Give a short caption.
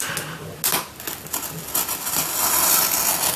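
A cardboard parcel being opened by hand: packing tape is cut and peeled, and the cardboard scrapes and rustles as the flaps are pulled open. Many small clicks and rustles run throughout.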